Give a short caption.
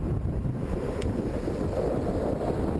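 Wind buffeting the microphone of a camera on a moving bicycle, a steady loud rushing.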